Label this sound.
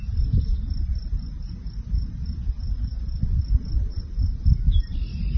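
wind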